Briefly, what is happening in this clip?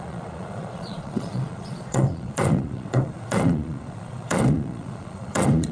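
Hammer striking a steel pin punch in bursts of quick, sharp blows, driving the pin out of a Dodge NV4500 shifter stub.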